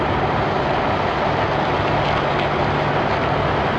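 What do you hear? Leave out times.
Vehicle engine running steadily under a constant wash of road and wind noise, with a low, even hum.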